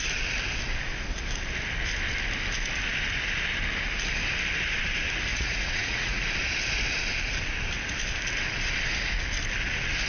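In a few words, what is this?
waves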